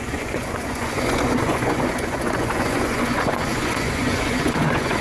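Mountain bike tyres rolling fast over loose dirt and gravel: a steady gritty hiss with scattered small clicks and knocks.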